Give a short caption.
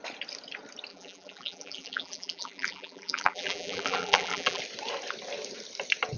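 Hush puppies deep-frying in hot oil in cast-iron pots: a steady sizzle with many small pops and crackles.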